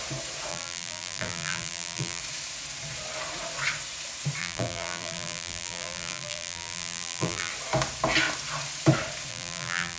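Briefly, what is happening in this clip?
Vegetables sizzling in oil in a nonstick skillet, stirred constantly with a wooden spatula.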